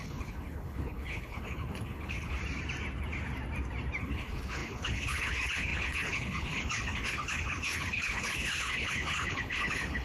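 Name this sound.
bird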